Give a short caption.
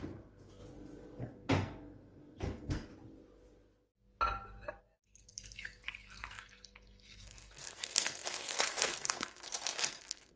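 A few light knocks of ceramic tableware being set down.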